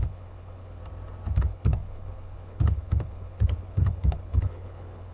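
Computer keyboard being typed on: about nine separate keystrokes at an uneven pace, with short gaps between them.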